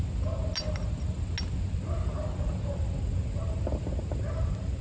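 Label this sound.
flint and steel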